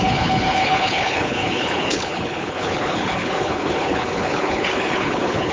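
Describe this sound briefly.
Woodmaster two-table oval mortising machine running, giving a steady tone over a dense mechanical rattle.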